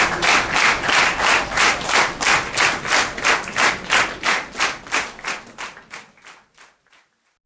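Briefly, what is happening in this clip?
Live audience applauding with some cheering.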